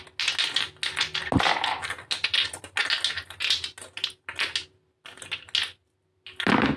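Small plastic paint bottles clicking and clattering against each other as they are shaken and shuffled in the hands and spilled onto paper: irregular rattling with a few short pauses, densest near the end.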